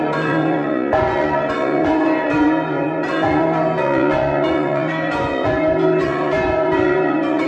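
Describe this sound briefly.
Plenum of the five swinging church bells of a 16-bell carillon, heard at close range inside the belfry: strokes from several bells overlap continuously in an unsynchronised jumble over a sustained ringing hum.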